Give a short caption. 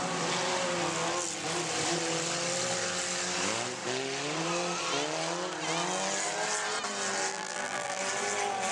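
Several demolition-derby cars' engines revving up and down at once on a dirt arena, overlapping and never letting up, with a few sharp bangs among them.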